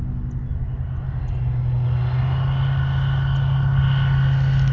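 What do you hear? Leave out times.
Single-engine bush plane's engine and propeller running steadily, growing louder as the plane comes in low over the field to land.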